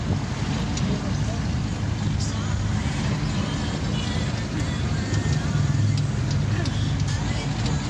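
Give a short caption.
Engine and road noise heard from inside a crowded passenger jeepney in motion: a loud, steady low rumble with voices in the background.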